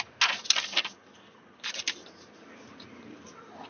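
A stiff paper shirt pattern being unfolded and spread out on cloth, crackling and rustling mostly in the first second, with a softer rustle about two seconds in.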